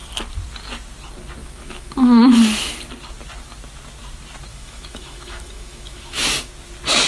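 A person quietly chewing a mouthful of crumb-coated jackfruit burger. About two seconds in there is a short hum that falls in pitch, and near the end two short breathy sounds.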